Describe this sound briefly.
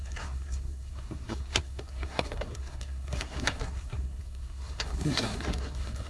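Knocks, scrapes and rustles of hands and gear on a plastic fishing kayak as a caught fish is stowed in a bag in the hull hatch, over a steady low rumble.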